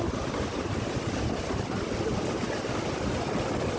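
Heavy rain pouring in a strong gale, with wind buffeting the microphone; a steady, even rushing noise.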